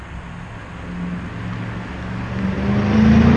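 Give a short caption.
Ford Mustang GT 4.6-litre V8 with Legato axle-back mufflers driving past under acceleration.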